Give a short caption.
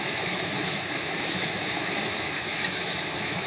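A river running fast over a shallow rocky bed: a steady, even rush of water.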